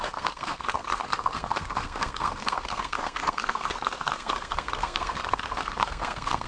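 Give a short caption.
Hooves of a group of ridden horses clattering on asphalt at a brisk gait: dense, rapid, overlapping hoofbeats with no let-up.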